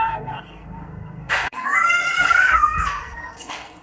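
A cat meows once, a long drawn-out call that rises and then falls in pitch, about two seconds in, with a sharp click just before it.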